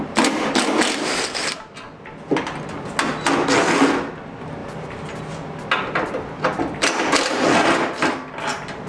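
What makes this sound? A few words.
cordless drill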